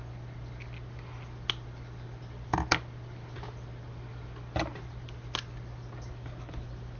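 A handful of light knocks and clicks, the loudest a quick double knock about three seconds in, over a steady low electrical hum.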